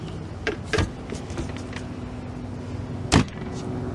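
Scattered knocks and clicks of hand work on a rooftop solar-panel mount, the loudest a single sharp knock about three seconds in, over a steady low hum.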